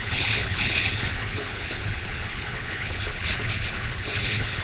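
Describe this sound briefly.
Kawasaki Versys 650 parallel-twin engine running steadily at road speed, with wind noise over the microphone.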